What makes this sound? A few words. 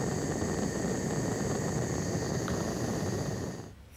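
gas torch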